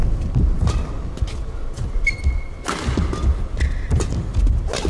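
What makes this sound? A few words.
badminton rally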